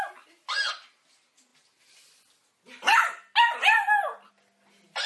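Beagle puppy barking in short yapping bursts: a couple of barks at first, a pause of about two seconds, two more barks about two and a half seconds in, and another starting near the end.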